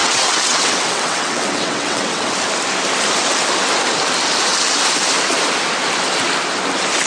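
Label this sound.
ocean waves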